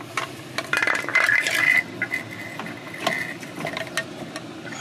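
Metal hand tools and small hardware clinking and clicking as the waste valve flange is unbolted, with a brief cluster of sharper metallic clinks and ringing about a second in.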